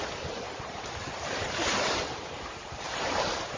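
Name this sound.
waves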